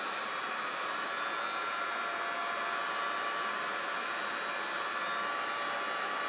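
Heat gun running steadily, blowing hot air to fuse a fresh layer of encaustic wax on a board: an even rush of air with a faint steady whine from its fan motor.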